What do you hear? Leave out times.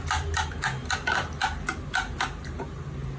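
Eggs being beaten with a spoon in a plastic bowl.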